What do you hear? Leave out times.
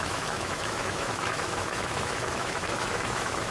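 Prawn curry simmering in a pot: a steady, dense patter of small bubbling pops as the mixture boils gently.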